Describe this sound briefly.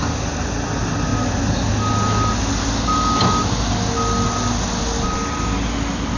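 Caterpillar hydraulic excavator engine running steadily under load as it digs soil.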